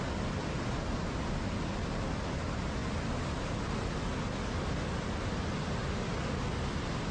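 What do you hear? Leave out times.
Steady rushing roar of a muddy river in flood, torrents of brown water pouring fast over its banks and a drop.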